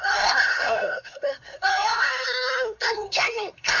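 A voice wailing in long drawn-out cries: one wail bends up and falls away, a second is held with a wavering pitch, short broken cries come between, and another wail starts near the end.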